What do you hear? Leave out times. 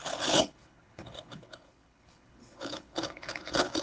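Hand carving gouge slicing short cuts into a turned beech lampshade, each stroke a crisp scrape.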